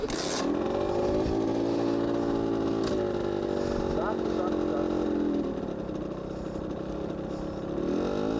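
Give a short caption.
RIJU MRT 50 manual-shift 50cc moped engine, ridden slowly in first gear, its pitch rising and falling again and again.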